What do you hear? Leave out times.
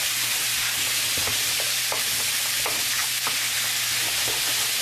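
Lamb cubes with onion, garlic, peppers and parsley sizzling steadily in a hot nonstick frying pan while a wooden spatula stirs and scrapes them. The spatula knocks against the pan now and then.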